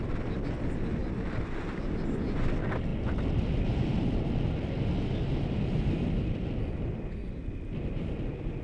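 Wind rushing over the camera microphone in flight under a tandem paraglider: a steady low rumble.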